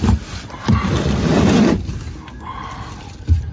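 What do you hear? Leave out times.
Engine oil draining from a Honda Civic's oil pan drain hole into a drain pan, with metallic clicks and scrapes as the drain bolt is handled.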